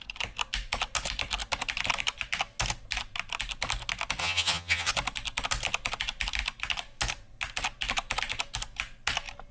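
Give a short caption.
Typing on a Cherry G80-5000 split ergonomic keyboard with Cherry MX Brown tactile switches.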